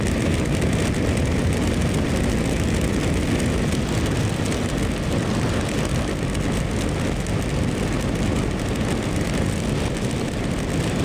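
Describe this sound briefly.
Kawasaki KLR single-cylinder dual-sport motorcycle riding at road speed in rain: a steady rush of wind noise over the engine and the tyres on wet pavement.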